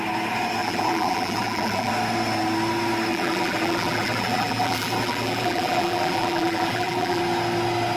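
Diesel engine of a loaded Fuso HD 220 PS 6x4 truck running steadily under load as it climbs the hill, a constant engine hum that holds its pitch throughout.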